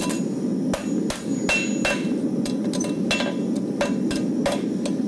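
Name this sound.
hammer on anvil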